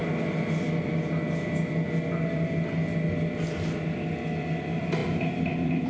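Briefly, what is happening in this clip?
Large gong ringing in a sustained drone of many steady overtones, played with felt mallets.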